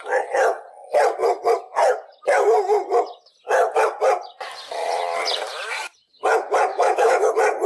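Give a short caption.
A dog barking over and over.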